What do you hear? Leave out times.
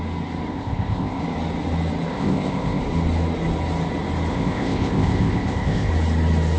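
Diesel multiple unit's engine running with a steady low drone that grows gradually louder.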